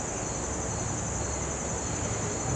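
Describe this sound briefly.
Insects, crickets among them, keep up a steady high trilling with a fainter chirp repeating at an even pace.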